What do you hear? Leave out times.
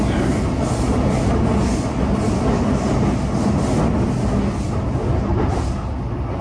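Sotetsu 20000 series electric commuter train running at speed, heard from inside the car.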